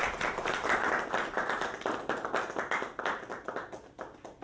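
A small group of people applauding with hand claps, the clapping thinning out and dying away near the end.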